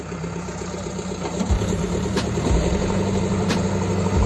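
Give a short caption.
JCB 3CX backhoe loader's diesel engine running steadily and growing louder.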